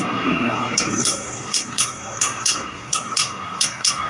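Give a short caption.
Small hammer tapping metal on a hydraulic bottle jack during a repair: a run of light, sharp metallic taps, mostly in quick pairs.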